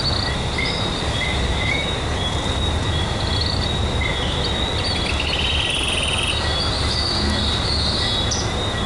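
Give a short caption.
Rainforest ambience: the steady rush of a waterfall under two continuous high-pitched tones.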